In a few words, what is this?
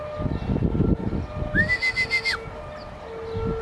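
whistle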